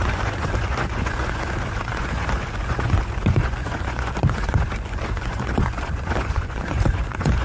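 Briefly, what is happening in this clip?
Steady rain falling on wet pavement and grass, a continuous hiss.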